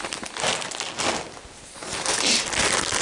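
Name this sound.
plastic bag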